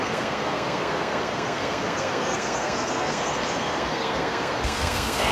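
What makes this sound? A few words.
ambient noise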